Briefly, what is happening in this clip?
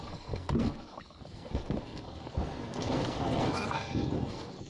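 A kayak's hull grinds up onto a gravel bar and comes to rest.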